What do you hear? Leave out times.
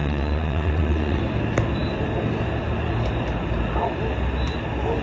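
A 12-volt in-line bilge blower running steadily with a low hum as it drives mist from a pond fogger through a drain-pipe tube.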